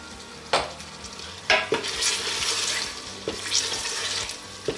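Wooden spoon stirring and scraping mutton masala in a pressure cooker pot, knocking against the pot several times, while the meat, masala and yogurt sizzle as they fry (bhuna) on medium flame.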